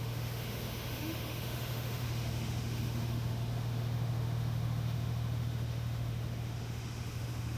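Steady noise of road traffic on a nearby highway, with a constant low hum under it.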